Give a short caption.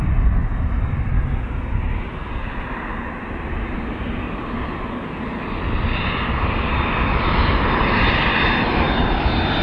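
MD-80-series airliner's rear-mounted turbofan engines on landing approach, gear down, flying past.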